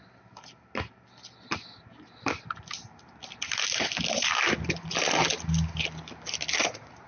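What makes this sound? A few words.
card pack wrapper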